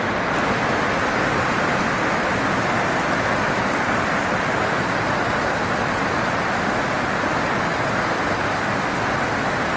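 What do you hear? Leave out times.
Steady heavy rain: a dense, even hiss that holds the same level throughout.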